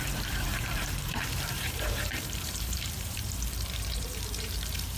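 Melted butter sizzling and crackling in a wok while a wooden spatula stirs it, knocking sharply against the pan three times in the first few seconds, over a steady low hum.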